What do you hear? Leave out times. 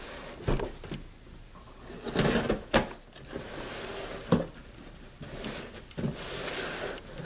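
A knife slicing the packing tape on a cardboard shipping box, heard as several separate stretches of scraping and ripping with sharp knocks against the cardboard.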